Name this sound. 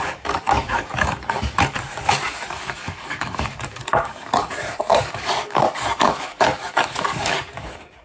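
scissors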